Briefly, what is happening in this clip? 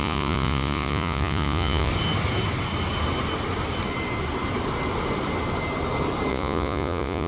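City buses and street traffic running and passing.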